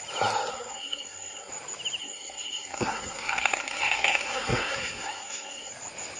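Rustling of wet grass being pushed aside and walked through, with a dull thud near four and a half seconds in. A high chirping call repeats in short trills throughout.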